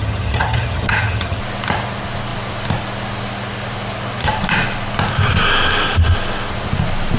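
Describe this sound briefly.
Irregular clicks of a computer mouse and keyboard, about ten in all.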